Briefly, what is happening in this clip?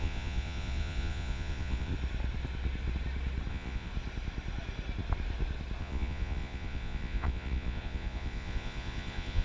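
Busy city street ambience: a steady rumble of traffic under the chatter of a passing crowd.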